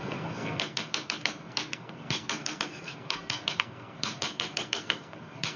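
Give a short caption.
Steel chisel striking rapidly into a wooden horse carving.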